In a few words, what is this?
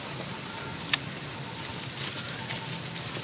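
insects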